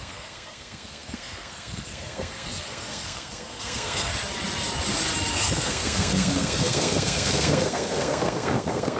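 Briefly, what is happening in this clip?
Small twin-engine propeller plane flying low overhead on its landing approach.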